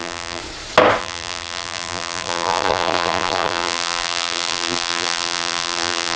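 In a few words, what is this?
frying pan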